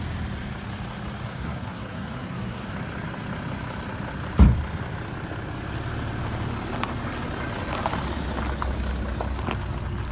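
An engine idling steadily with a low, even hum, with one sharp thump about four and a half seconds in and a few light clicks later on.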